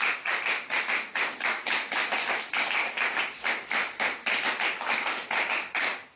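A group of girls clapping their hands in unison in a quick, steady rhythm, about four claps a second. The clapping stops about five and a half seconds in.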